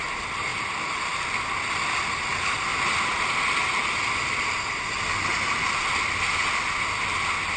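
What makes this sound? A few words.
river rapids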